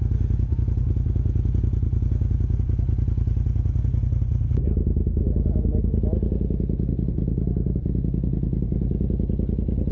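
Polaris RZR side-by-side's engine idling steadily with a rapid, even pulse. The tone changes abruptly about halfway through.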